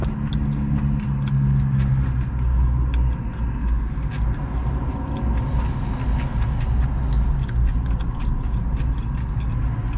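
A steady low rumble of a vehicle or traffic, with many small clicks scattered through it. A low droning hum comes in the first two seconds and then fades.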